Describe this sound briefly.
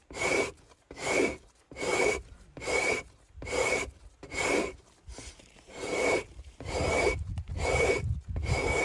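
A long-handled hide scraper being pushed down a frozen moose hide stretched on a frame, frost-scraping it thin.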